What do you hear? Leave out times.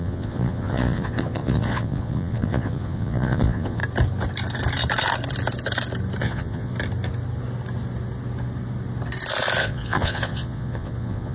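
Small clicks and metallic rattles of a die-cast model front-loader garbage truck being worked by hand, its lift arms and toy dumpster clinking, with several louder rattles scattered through. A steady low hum sits underneath.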